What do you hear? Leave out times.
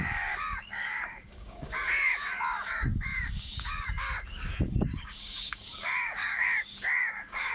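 A flock of house crows cawing constantly, many harsh calls overlapping as they crowd around food. A few low rumbles come and go underneath.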